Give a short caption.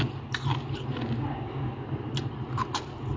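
Loose freezer frost crunching and scraping in many short, irregular crisp crunches, over a steady low hum.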